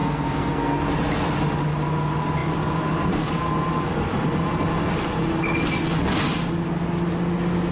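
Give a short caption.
Bus engine running as the bus drives along, heard from inside the passenger cabin. The steady drone steps up in pitch a couple of times as it picks up speed, with a few short rattles from the body.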